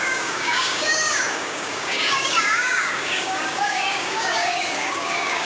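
A crowd of young children at play: many high voices chattering and calling over one another at once, without a break.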